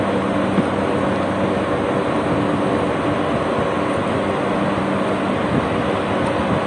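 Steady city background noise: a continuous mechanical hum with several steady low tones and no change in level.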